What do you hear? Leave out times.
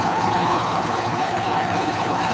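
Rusty 2001 Carrier 5-ton cooling-only central air conditioner condensing unit running: a steady hum with several steady tones from the compressor and condenser fan.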